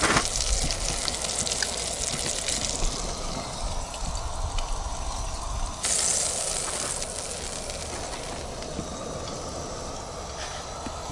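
Whole channel catfish sizzling in olive oil in a frying pan over a propane camp stove: a steady hiss. About six seconds in it cuts abruptly to a somewhat quieter, duller hiss.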